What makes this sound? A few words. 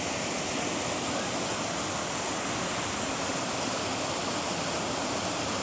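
water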